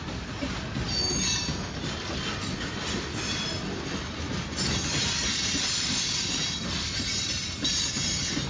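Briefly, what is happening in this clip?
Freight train cars rolling past close by: a steady rumble and clatter of steel wheels on the rails, with high-pitched wheel squeal that rises and fades several times.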